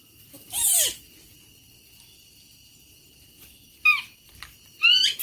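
A baby macaque's short high squeals: one about half a second in, then several in quick succession near the end, some gliding upward in pitch.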